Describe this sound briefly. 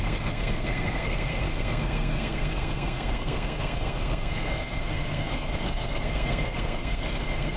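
Ashok Leyland Viking bus's diesel engine running steadily at cruising speed, heard from inside the cabin, with a steady high whistle over the low drone.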